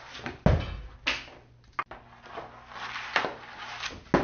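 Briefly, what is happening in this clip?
Ice hockey shots off a plastic shooting pad: the stick blade scrapes across the pad and clacks sharply against the puck, over and over.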